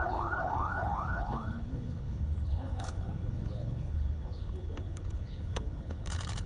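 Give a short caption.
An escort vehicle's siren in yelp mode.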